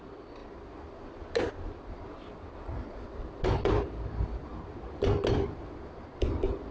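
Aluminium crankcase halves of a Honda CG125 engine being knocked and pressed together as one half is seated on the other: about seven sharp knocks with a short ring, several coming in pairs.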